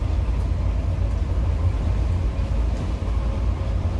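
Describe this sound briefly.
Mercedes-Benz O500R 1836 coach underway, heard from inside the passenger cabin: a steady deep rumble of diesel engine and road noise, with a faint whine that drifts slowly up and down in pitch.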